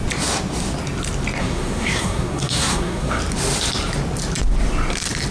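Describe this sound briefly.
A young child biting into and chewing a chocolate ice cream cone close up: irregular crunches and small wet mouth clicks.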